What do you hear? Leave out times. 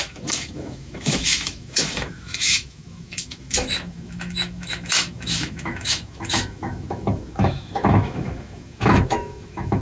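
Metal over-the-door hook rack and wooden door knocking and rattling while the rack is worked loose with a cordless drill. Scattered clicks and knocks.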